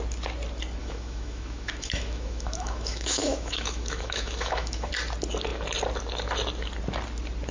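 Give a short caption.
Close-miked eating: chewing and wet, sticky mouth sounds from a mouthful of saucy noodles slurped off a fork.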